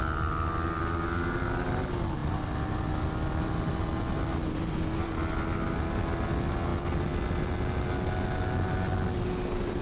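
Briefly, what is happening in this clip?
Yamaha R15 v3's single-cylinder engine under way at speed.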